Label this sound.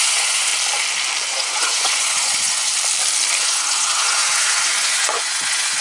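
frying fish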